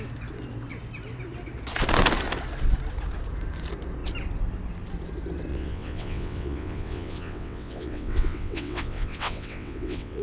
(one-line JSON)
{"title": "Park of roses, Gorzów Wielkopolski, Polska - Sounds of the pond.", "date": "2020-04-23 15:25:00", "description": "Pigeons, splashing fish and some other park sounds.", "latitude": "52.73", "longitude": "15.23", "altitude": "27", "timezone": "Europe/Warsaw"}